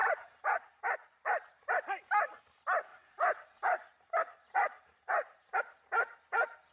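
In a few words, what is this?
dog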